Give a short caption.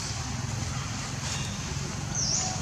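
Outdoor ambience.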